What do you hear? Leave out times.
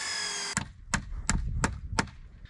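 Hammer blows nailing rough wooden poles together, in quick runs of sharp knocks.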